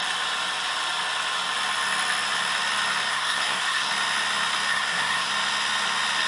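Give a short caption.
Fly cutter on a Tormach mill skimming across the tops of two aluminum blocks, a steady loud cutting sound with a hiss and whine.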